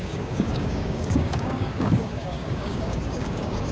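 Footsteps on sandy granite bedrock, three soft thuds at a walking pace in the first half, over faint voices of people in the background.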